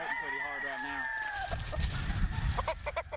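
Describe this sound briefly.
Game roosters crowing and chickens clucking, with many calls overlapping throughout.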